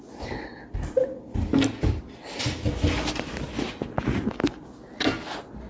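Objects being handled: an irregular run of knocks, clicks and rustles, the sharpest knock about four and a half seconds in.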